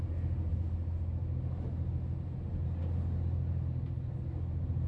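A boat's engine droning steadily under way, a low even hum, with a constant rush of wind and water over it.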